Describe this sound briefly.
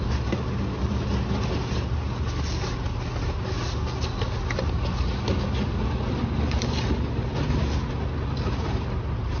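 A steady low engine rumble with scattered light clicks and taps.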